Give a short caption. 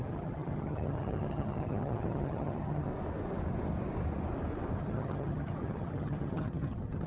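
Bicycle riding with wind buffeting the action camera's microphone over tyre rolling noise.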